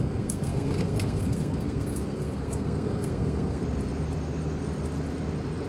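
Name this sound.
car interior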